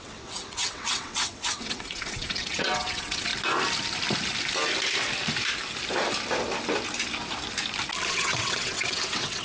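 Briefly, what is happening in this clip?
Tap water running and splashing into a metal basin as leafy greens and luffa gourds are washed by hand.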